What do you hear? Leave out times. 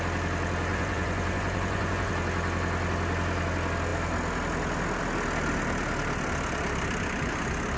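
Vermeer BC1230 wood chipper's engine starting a moment in and running steadily.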